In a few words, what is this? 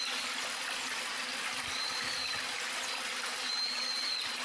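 ambience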